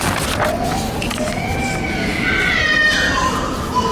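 A few scattered hand claps, then one high-pitched voice call that rises and falls over about two seconds and is loudest about three seconds in.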